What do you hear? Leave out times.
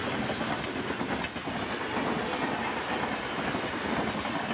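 A WDP-4D diesel locomotive's horn sounds steadily as the train closes in.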